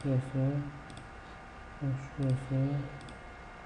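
A few sharp computer mouse clicks while objects are picked in a CAD program, with a man's voice murmuring two short phrases, one near the start and one past the middle.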